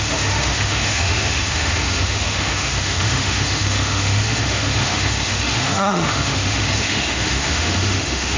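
Several demolition derby cars' engines running together, idling and revving in a loud, dense, steady rumble.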